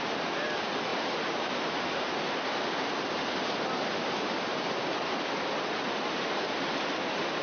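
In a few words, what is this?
floodwater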